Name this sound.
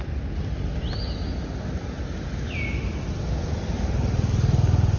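vehicle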